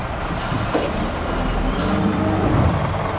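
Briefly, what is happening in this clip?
Heavy diesel engines of a Claas Torion wheel loader and a Scania truck running steadily.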